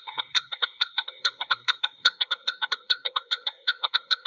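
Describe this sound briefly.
Chukar partridge giving its long rallying call.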